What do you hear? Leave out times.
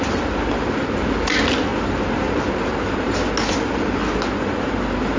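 Small screws and loose parts from a dismantled camera being gathered off a workbench and dropped into a clear plastic jar: about a dozen scattered clicks and clinks at irregular intervals, over a steady background hum.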